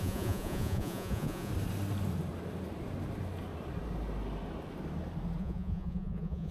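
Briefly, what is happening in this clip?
A boat's outboard motor running steadily under way at speed, with wind rushing over the microphone and water rushing past the hull.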